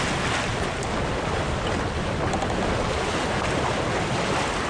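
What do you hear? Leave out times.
Water rushing along the hull of a C&C 39 sailboat under sail, with wind buffeting the microphone.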